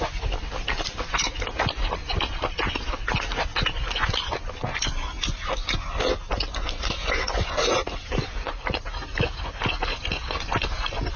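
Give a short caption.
Close-miked eating of soft braised pork: wet chewing and lip-smacking, with many small sticky clicks of the mouth throughout and a few longer wet slurps.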